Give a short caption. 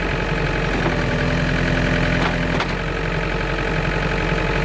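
Case 35B compact tractor engine running steadily at working revs while the loader hydraulics open and close the 4-in-1 bucket's jaws.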